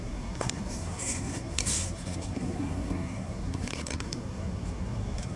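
Camera handling noise: a few brief scratches and clicks, about a second in, around two seconds and around four seconds, over a steady low rumble.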